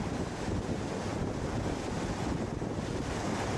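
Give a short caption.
Wind buffeting the microphone over a steady rush of water churned up along the side of a moving boat.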